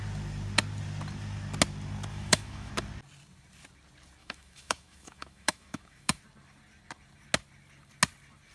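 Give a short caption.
Long knife chopping and prying fresh coconut meat from the shell.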